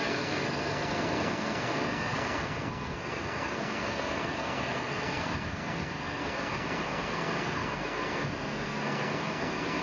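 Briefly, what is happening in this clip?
A Stockholm Metro C14 train standing at the platform, its onboard equipment humming steadily.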